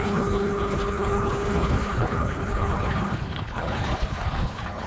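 Fishing boat's engine running at idle under heavy wind noise on the microphone. Its steady drone fades away about three seconds in.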